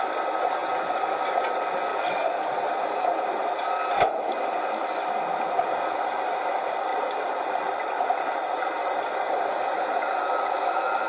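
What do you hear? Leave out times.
Steady underwater hiss and crackle from dense streams of rising bubbles along a steel ship's hull.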